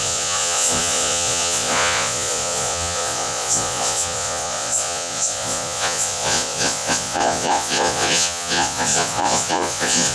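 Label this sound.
batter sizzle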